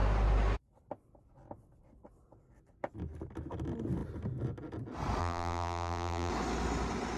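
John Deere 4840 tractor's six-cylinder diesel engine running, cut off abruptly about half a second in. A quiet stretch follows with a few small sharp clicks and rubs as a plastic electrical connector is handled. About halfway through, a loud steady rush of tractor engine and wind noise comes in.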